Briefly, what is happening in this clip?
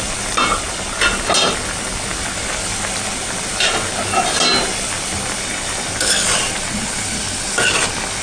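Ground spice paste frying in oil in a metal pan with a steady sizzle, stirred with a spatula that scrapes and knocks against the pan about a dozen times at irregular intervals.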